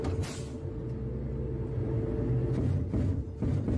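Armored vehicle's engine running, heard from inside the hull as a steady low rumble with a thin steady whine. From about three seconds in comes a run of sharp bangs, roughly two a second.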